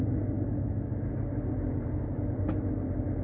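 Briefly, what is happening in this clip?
Truck's diesel engine running as it drives slowly in traffic, heard from inside the cab as a steady, muffled low drone.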